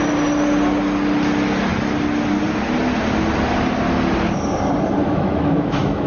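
Buenos Aires Subte metro train running, heard from on board: steady noise with a low hum, and a single click near the end.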